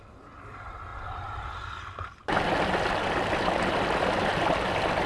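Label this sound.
river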